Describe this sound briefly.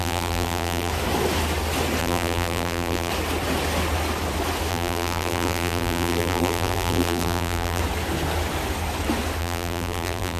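Small waves from a calm sea washing against shore rocks and breakwater tetrapods, a steady surf wash with a low rumble beneath it.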